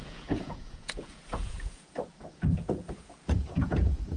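Small waves slapping irregularly against the hull of a bass boat, a few sharp slaps among softer lapping, with wind gusting on the microphone.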